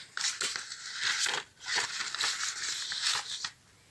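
Paper pages of a printed instruction manual rustling and crackling as they are turned and handled. The sound stops abruptly near the end.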